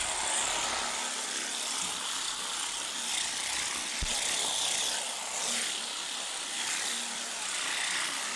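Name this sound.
massage gun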